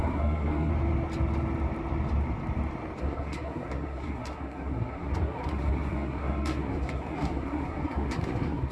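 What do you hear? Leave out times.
A vehicle driving slowly along a rocky dirt track.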